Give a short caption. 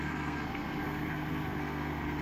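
Valtra 8350 tractor's diesel engine running steadily, powering the hydraulic crane of a Palms forestry trailer as it unloads logs. A handful of sharp knocks break through in the first two-thirds, logs knocking together as the grapple sets them down.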